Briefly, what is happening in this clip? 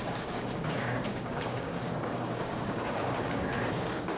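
Sectional overhead garage door running open.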